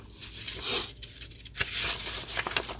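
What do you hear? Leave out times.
Sheets of scrapbook paper rustling and sliding against each other as they are leafed through by hand.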